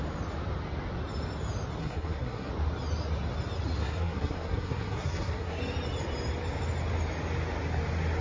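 Small birds chirping, many short high falling notes, over a steady low rumble of outdoor background noise that grows a little louder partway through.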